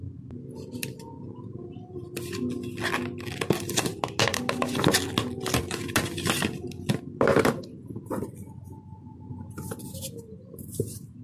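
Clear plastic blister pack of a replacement phone battery being handled and opened: a dense run of sharp crackles for about five seconds, then a few faint rustles near the end.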